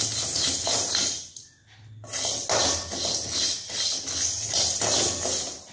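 Wooden spatula stirring rice and chana dal as they dry-roast in a metal kadai, the dry grains scraping and rattling against the pan in quick strokes. It stops briefly about one and a half seconds in, resumes, and dies away near the end.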